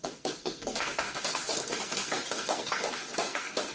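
People applauding, a dense patter of hand claps that starts about a quarter second in and stops just before the end.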